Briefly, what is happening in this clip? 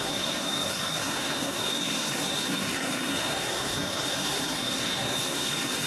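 Advance AquaClean 16XP carpet extractor running steadily, a constant motor drone with a high whine.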